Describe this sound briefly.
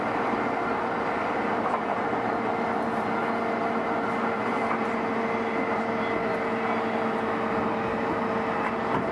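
JR E233-series electric commuter train running at a steady speed between stations.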